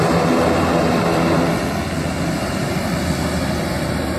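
Twin-engine turboprop airplane taxiing, its engines running in a steady drone with a low hum; the sound eases slightly about two seconds in.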